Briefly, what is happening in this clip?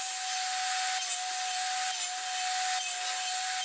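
Table saw running with its blade spinning, a steady high whine.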